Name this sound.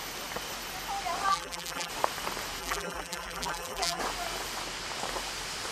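waterfall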